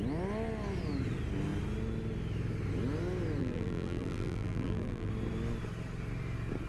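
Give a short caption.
Motorcycle engine running under way, revving up and dropping back several times as the throttle is opened and rolled off.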